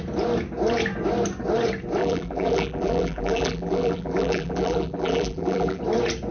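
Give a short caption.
Brastemp top-load washing machine agitating a load of clothes in water on its heavy cycle.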